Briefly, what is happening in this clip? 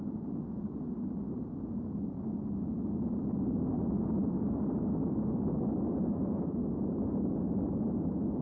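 Saturn V rocket's first-stage engines firing at liftoff.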